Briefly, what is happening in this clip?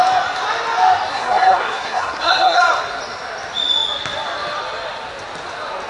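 Gym game noise in a large echoing hall: many spectators talking and calling out at once.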